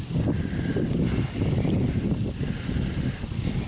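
Wind buffeting the microphone outdoors: a low, irregular rumble that swells and dips.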